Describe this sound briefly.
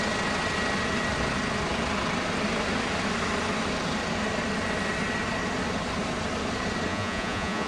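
Airbus H145 rescue helicopter hovering overhead during a winch operation: a steady drone of rotor and twin turbines, with a thin high whine that fades in and out a few times.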